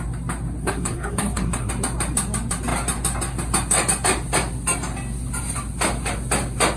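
Metal spatulas chopping cheesesteak meat on a flat-top griddle: a rapid run of sharp clanking strikes, several a second, over a steady low hum.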